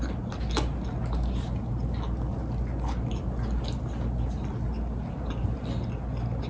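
A person chewing a mouthful of bread close to the microphone, with small wet mouth clicks and smacks over a low steady hum.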